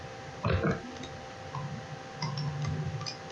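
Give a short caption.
A few scattered computer mouse clicks over a faint steady electrical hum.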